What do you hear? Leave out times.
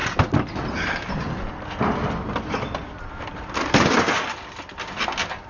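Scrap metal pieces being handled and shifted: a run of clanks, knocks and scrapes.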